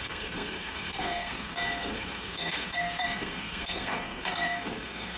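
Sliced onions sizzling as they sauté in hot coconut oil, being stirred with a spatula that knocks against the pot again and again at uneven intervals. The onions are at the stage of being softened towards brown.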